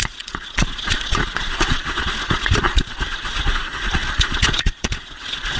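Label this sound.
collar camera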